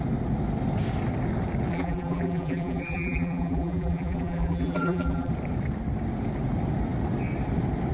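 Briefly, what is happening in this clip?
A steady low outdoor rumble with scattered short bird chirps, and a few clanks of a metal ladle against a large aluminium cooking pot as a big batch of chicken kurma is stirred.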